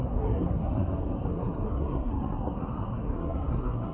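Steady road and wind rumble of a vehicle driving along a paved road, picked up from the moving vehicle itself, with no distinct events.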